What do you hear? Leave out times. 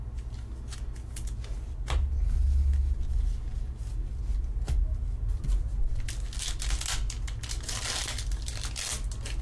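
Pokémon trading cards handled by hand: papery slides, flicks and clicks as cards are laid down and picked up.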